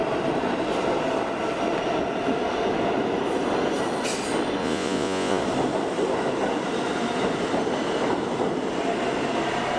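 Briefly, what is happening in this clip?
Mixed R160A and R143 NYC subway train accelerating out of the station and receding into the tunnel: propulsion inverters whining in several tones over loud wheel and rail noise.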